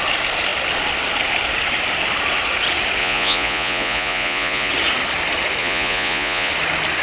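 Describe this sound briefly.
Steady rush of running water at a swimming pool, an even hiss with no pauses.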